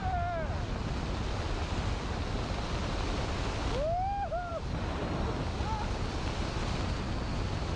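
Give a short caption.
Steady wind buffeting the camera's microphone during parachute canopy flight.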